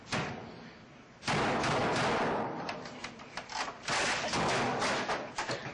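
Loud, repeated bangs and crashes of office computer equipment being smashed, in two heavier flurries, the second starting about four seconds in.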